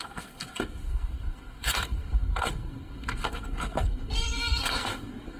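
A farm animal bleats once, a wavering high call of under a second, about four seconds in. Before it come a few sharp clicks or knocks, the loudest near one and a half seconds in, over a low rumble.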